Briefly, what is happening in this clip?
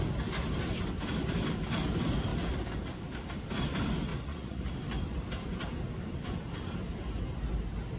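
New York City subway train rolling over elevated track switches.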